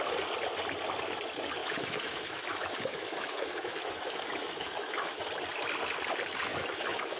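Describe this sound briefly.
Water splashing and churning steadily as crowded tilapia thrash in shallow pond water while being scooped with a hand net.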